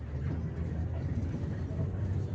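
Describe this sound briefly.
Steady low engine drone and road rumble heard from inside a moving vehicle.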